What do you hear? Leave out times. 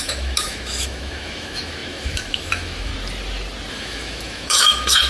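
Wooden pestle pounding green papaya salad in a clay mortar, with a metal spoon clinking and scraping against the mortar as the salad is turned. Quick, repeated strikes come in several runs, each strike with a short ringing note.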